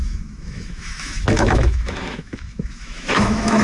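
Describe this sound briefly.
Rough-sawn wooden boards knocking and clattering against one another as they are pulled off a stacked pile and gathered into an armful: a long run of sharp wooden knocks in irregular clusters.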